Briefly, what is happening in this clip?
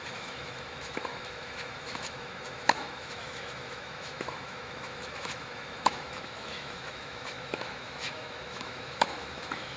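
Tennis racket strikes on a ball in a rally.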